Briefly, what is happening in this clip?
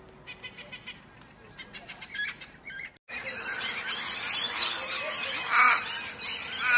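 Australian ringneck parrots chirping in quick, evenly repeated high notes. After a cut, louder mixed bird calls follow.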